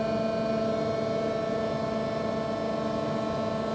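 Variable-speed hydraulic pump unit running with a steady hum of several held tones, working against a load pressure that is being raised toward 30 bar.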